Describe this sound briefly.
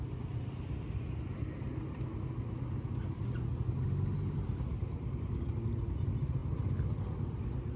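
Motorcycle engines running, with the rider's own bike moving off and riding through city traffic.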